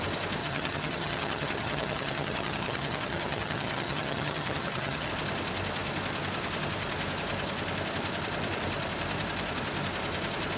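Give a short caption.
Computer embroidery machine running, its needles stitching in a fast, steady clatter.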